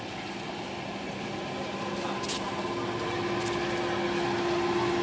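A steady mechanical hum with a held droning tone, growing gradually louder.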